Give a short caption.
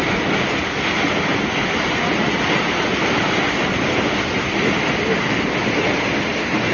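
Garinko-go III ice-breaking ship pushing through drift ice, its bow screws crushing the ice: a steady rushing, grinding noise mixed with wind on the microphone.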